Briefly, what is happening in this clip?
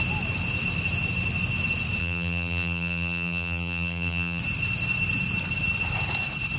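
Steady high-pitched insect drone, crickets or cicadas, holding a few fixed pitches without a break, over a low steady rumble.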